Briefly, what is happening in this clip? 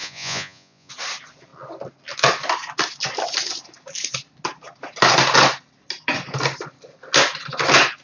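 Hockey card box and foil card packs being handled and opened by hand.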